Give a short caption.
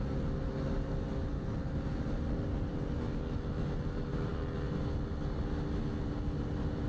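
TVS Raider 125's single-cylinder engine running hard at a steady high road speed. Heavy wind rush on the phone microphone.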